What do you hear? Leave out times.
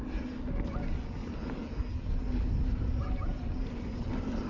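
Mountain bike rolling fast over a dry, dusty dirt trail: a steady rush of wind over the microphone with tyre noise and a few brief knocks from the bike.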